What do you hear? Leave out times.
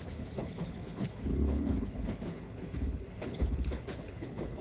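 N700A Shinkansen train heard from inside the passenger car while running: a steady low rumble of wheels on rail, with irregular clicks and a few heavier thumps.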